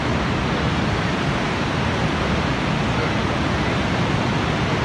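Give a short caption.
Pacific Ocean surf breaking and washing in as a steady, unbroken rush of noise.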